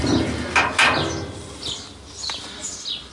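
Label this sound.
bird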